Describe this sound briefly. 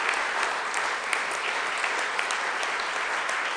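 Audience applauding.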